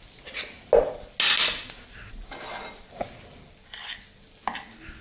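A metal spoon clinking against a stainless-steel cup and a plate while curry mayonnaise is spooned out. There is one loud ringing clink about one and a half seconds in, with a few lighter taps.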